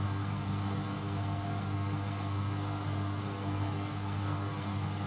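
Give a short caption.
Beko washing machine spinning at high speed on its final spin: a steady motor and drum drone with a low hum, swelling and easing slightly in loudness.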